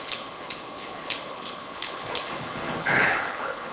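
Golden retriever puppy chewing on a plush cupcake toy: scattered small clicks and smacks from his mouth and teeth on the toy, with a brief louder rustle about three seconds in.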